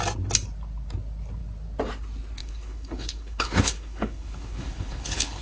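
Scattered light clicks and knocks of small objects being handled, about a dozen in all, the loudest about three and a half seconds in.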